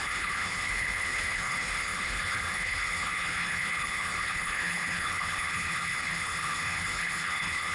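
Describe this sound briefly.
Vintage snowmobile's two-stroke engine running steadily at trail speed, heard from on board the sled.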